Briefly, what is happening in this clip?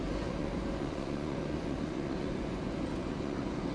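Canal tour boat's engine running at steady cruising speed, heard from on board as a constant low drone with steady tones.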